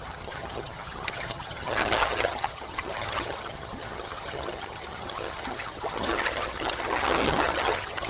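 Dental ultrasonic scaling: the scaler's water spray and the mouth suction hiss and gurgle, with louder stretches twice, fading out at the end.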